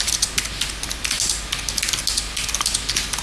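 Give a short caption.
Typing on a computer keyboard.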